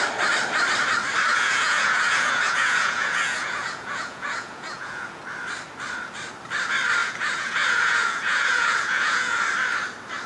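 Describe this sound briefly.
American crows cawing in quick, overlapping runs of calls.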